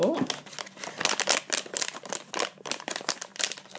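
Foil blind bag crinkling in the hands in quick, irregular crackles as fingers work at opening it; the bag is sealed tightly.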